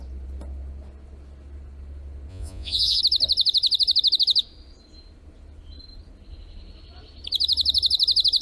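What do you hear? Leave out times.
Canary singing.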